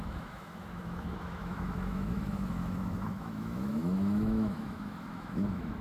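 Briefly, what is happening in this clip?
Motor vehicle engines running steadily over a low rumble.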